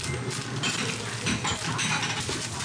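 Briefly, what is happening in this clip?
White paper bakery bags and a folding cardboard bakery box being handled and closed: paper rustling with many short crackles and light knocks on the counter.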